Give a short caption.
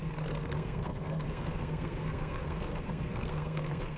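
Mountain bike rolling fast down a dirt singletrack, heard from a handlebar-mounted action camera: continuous tyre and frame rattle over the dirt with wind noise on the microphone and a steady low hum.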